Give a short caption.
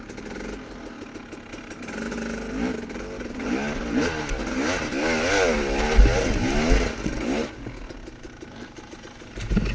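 KTM dirt bike engine running over rough, rocky trail, its pitch swinging up and down as the throttle is worked.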